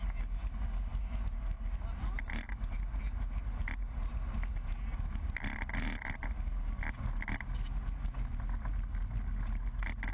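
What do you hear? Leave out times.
BMW E30 rally car at speed, heard from inside the cabin: a dense, steady rumble of engine and road noise, with a few sharp knocks from the car over the stage.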